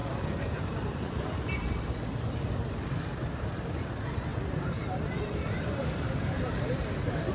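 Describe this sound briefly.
Busy street ambience.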